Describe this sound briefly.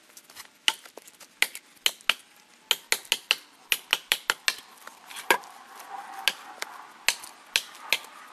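Axe chopping into a log, a long run of sharp wooden strikes in quick succession, some coming in rapid clusters.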